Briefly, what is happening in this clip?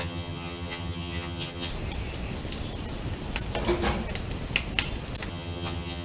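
Scrambled egg and cooked white rice frying in a frying pan: a steady sizzle, with a few sharp knocks scattered through.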